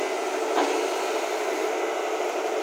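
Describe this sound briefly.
JCB tracked excavator's diesel engine and hydraulics running steadily as the arm lowers the bucket into the mud.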